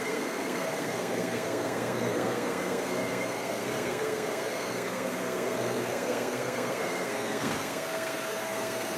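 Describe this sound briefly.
Dyson Cinetic Big Ball upright vacuum cleaner running as it is pushed back and forth over carpet: a steady motor whine over rushing air.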